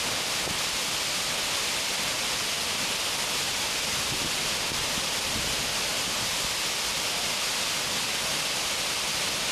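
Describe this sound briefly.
Mooney Falls, a large waterfall, crashing into its plunge pool: a loud, steady rush of falling water and spray.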